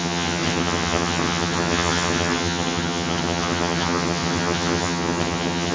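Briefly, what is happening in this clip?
Ocean surf breaking and washing in, a steady, even rushing noise with no letup.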